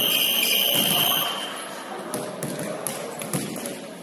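Gym scoreboard buzzer sounding one steady high-pitched tone that cuts off about one and a half seconds in. Then basketballs bounce on the hardwood court.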